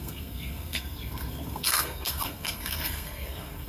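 Close-miked eating sounds of a person handling and eating instant noodles with a plastic fork: soft mouth noises with a few sharp clicks or smacks about halfway through, over a low steady hum.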